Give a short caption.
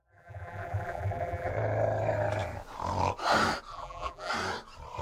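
Fishing cat growling.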